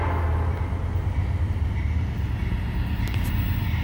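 Steady low rumble of an approaching diesel freight locomotive, heard between blasts of its horn, with a few short clicks near the end.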